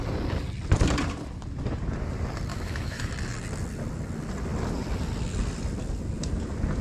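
Mountain bike riding down a dirt trail: wind rushing over the microphone and steady trail noise, with a few knocks, the loudest about half a second in.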